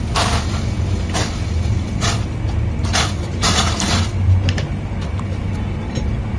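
A pot of salted water at a boil with a steady low rumble. Over it come several short splashes, about one a second and a longer one around three and a half seconds in, as crinkle-cut potato pieces are dropped into the water to parboil.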